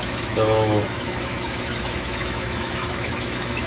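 Steady water noise of a running aquarium: air bubbles rising from a bubble curtain and water churning, with no break or change.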